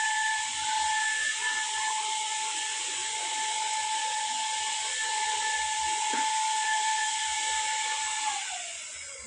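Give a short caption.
Handheld electric paint spray gun spraying paint: a steady airy hiss with a high, even motor whine.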